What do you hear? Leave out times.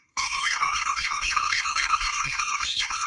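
Rubber duck squeaky toy squeezed over and over, loud squeaks in quick runs with short breaks between them.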